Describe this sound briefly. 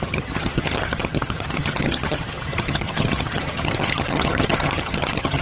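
Rain falling, heard as a dense, irregular spatter of drops striking close to the microphone.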